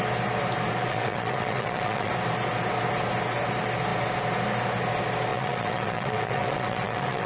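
Steady machine hum with a constant thin whine above it, unchanging throughout.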